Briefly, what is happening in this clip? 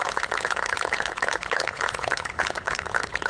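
An audience applauding: many people clapping hands in a dense, steady patter.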